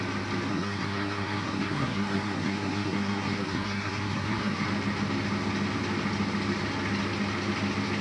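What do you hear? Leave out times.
Miele W 2597 front-loading washing machine spinning its drum during intermediate spin, the motor running with a steady hum that holds its pitch. A few faint clicks sound from inside the drum.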